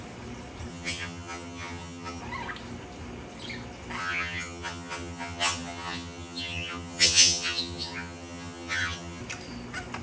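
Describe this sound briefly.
Pet birds chirping and squawking in short, scattered calls.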